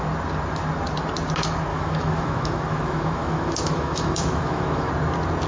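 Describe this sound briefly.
A steady low hum with a handful of short, sharp light clicks scattered through it.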